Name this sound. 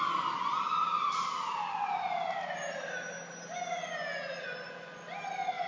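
siren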